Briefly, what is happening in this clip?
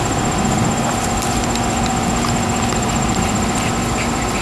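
Insects trilling in a steady, high, unbroken drone, with a few sharp clicks now and then.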